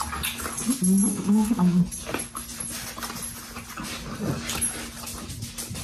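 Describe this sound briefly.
A dog whimpering faintly now and then during quiet eating.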